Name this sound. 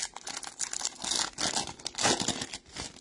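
foil wrapper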